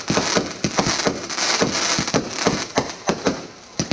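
Aerial fireworks bursting in rapid succession: a string of sharp bangs, about three or four a second, with crackling between them.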